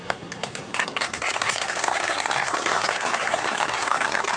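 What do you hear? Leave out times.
A small crowd applauding.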